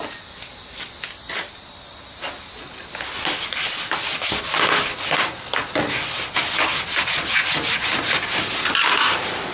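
Gray scuff pad, loaded with soap, scrubbing a plastic interior car trim piece: quick back-and-forth rasping strokes, faint at first and louder from about three and a half seconds in. This is the scuffing step that cleans and dulls the plastic before it is painted.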